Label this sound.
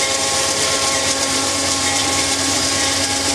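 train horn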